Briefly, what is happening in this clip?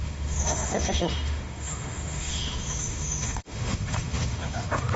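Backyard hens clucking softly while foraging.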